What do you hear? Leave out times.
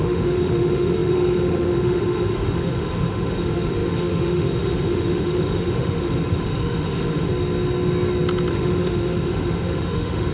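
Airbus A320 cabin noise heard from a seat over the wing while taxiing: the jet engines run at idle with a steady whine over an even low rumble.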